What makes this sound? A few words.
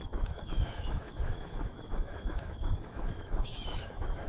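footsteps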